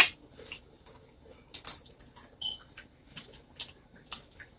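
Seafood-boil eating sounds: irregular sharp clicks and smacks of chewing and of shellfish being picked apart by hand, the loudest just after the start. A short high squeak sounds about halfway through.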